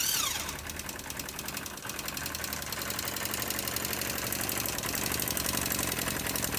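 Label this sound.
ATV engine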